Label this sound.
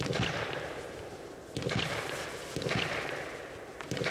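fireworks cake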